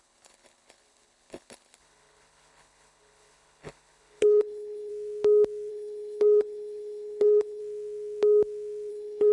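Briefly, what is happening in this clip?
Broadcast videotape line-up tone.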